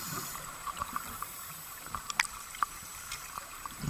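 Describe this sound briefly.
Scuba diver breathing through a regulator underwater.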